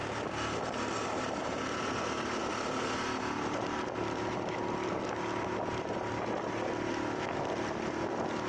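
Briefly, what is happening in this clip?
Outboard motor of a small metal motorboat running steadily at speed through choppy water, with water splashing against the hull and wind buffeting the microphone.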